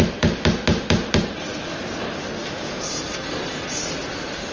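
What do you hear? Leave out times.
Hand panel-beating of a car body panel.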